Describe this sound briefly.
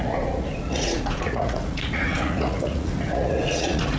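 A man drinking from a glass mug, with a string of faint gulps and swallows.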